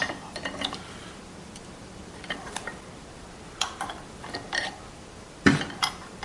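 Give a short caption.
Scattered metal clicks and clinks as a brass hose-end adapter with a 3D-printed plastic grip is handled and set in place on an arbor press.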